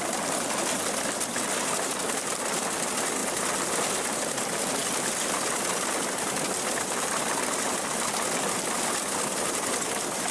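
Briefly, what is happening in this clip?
Reaper-binder running while cutting and binding a cereal crop: a steady, busy mechanical clatter of the reciprocating cutter knife, reel, chains and linkages.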